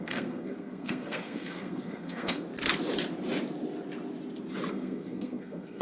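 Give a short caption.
Classroom rustle of paper being handled.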